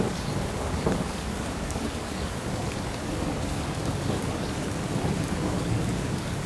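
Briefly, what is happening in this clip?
Steady rain with thunder rumbling low.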